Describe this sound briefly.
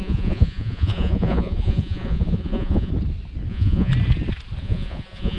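Wind rumbling steadily on the microphone.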